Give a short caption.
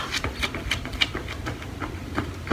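Running footsteps of athletic shoes on concrete, a quick run of light slaps that grows fainter as the runner sprints away.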